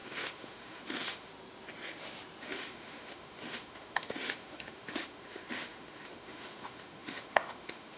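Close-miked eating: chewing and smacking on mouthfuls of ice cream sundae with crunchy cookie and chocolate toppings, with a couple of sharp clicks as the metal spoon scoops in the plastic bowl.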